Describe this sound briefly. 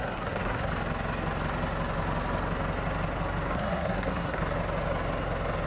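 Farm tractor engine running steadily, heard from on board the tractor, with a constant low drone.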